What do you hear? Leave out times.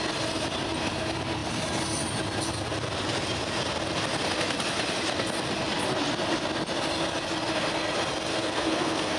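Double-stack intermodal freight cars rolling past at speed: a steady, loud rumble and clatter of steel wheels on the rails, with occasional wheel squeal.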